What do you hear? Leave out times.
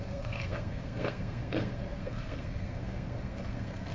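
Eating an extra crispy fried chicken wing.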